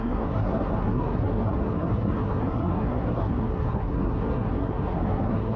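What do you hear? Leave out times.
Chevrolet Suburban driving at highway speed: a steady rumble of tyres and engine heard inside the cabin.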